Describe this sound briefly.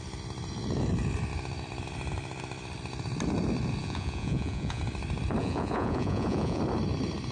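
Husqvarna 346XP two-stroke chainsaw.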